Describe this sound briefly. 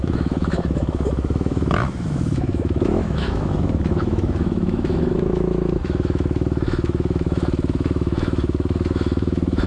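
Dirt bike engine running at low, fairly steady revs while the bike crawls over rocky ground.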